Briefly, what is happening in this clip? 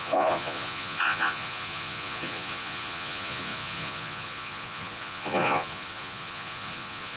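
Masala and oil sizzling steadily in a wok under a heap of freshly added sliced ridge gourd (tori). A few short knocks break through.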